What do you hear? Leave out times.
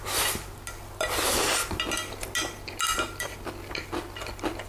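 Close-up eating of jjolmyeon noodles with chopsticks.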